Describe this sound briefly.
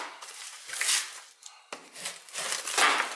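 Packing tape on a cardboard box being cut and ripped open, the cardboard flaps scraping and crackling as they are pried apart, in a run of short, irregular bursts.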